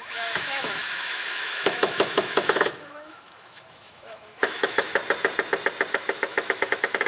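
Cordless drill driving screws into a wooden fence: two bursts of motor whine, each turning into rapid, even clicking as the screw tightens, then stopping sharply.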